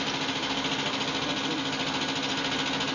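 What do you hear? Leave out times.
Injection pump test bench running, its electric drive turning a four-cylinder Bosch in-line diesel injection pump with a steady, even hum.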